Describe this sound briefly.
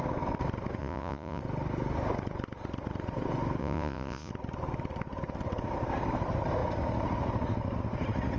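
Single-cylinder dual-sport motorcycle engine running under way, heard from on the bike itself, with the clatter of a rough dirt track.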